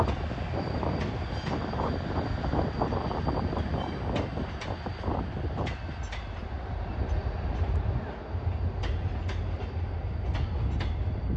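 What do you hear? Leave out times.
Korail diesel locomotive hauling a Mugunghwa passenger train past, its engine giving a deep steady rumble over the rolling noise of the train.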